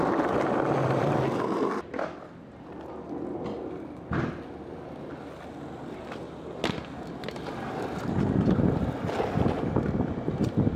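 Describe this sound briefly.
Freestyle kick scooter's hard wheels rolling on asphalt, with a few sharp clacks of the scooter striking the ground.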